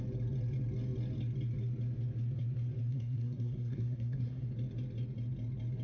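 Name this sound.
car engine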